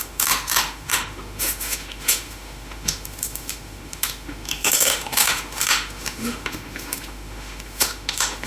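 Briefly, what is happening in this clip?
Close-up eating of steamed crab: shells and legs bitten, cracked and crunched between the teeth, with chewing in between, in irregular bursts.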